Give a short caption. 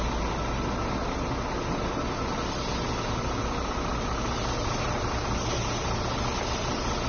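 A motor running steadily with a low hum, under a continuous high hiss of spraying water.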